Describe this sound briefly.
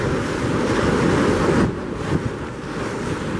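Wind buffeting the microphone on a moving boat, with choppy water splashing and rushing past.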